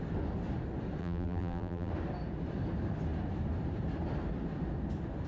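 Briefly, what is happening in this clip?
Sakamoto Cable funicular car running on its rails, heard from inside the car: a loud, steady rumble of the wheels on the track.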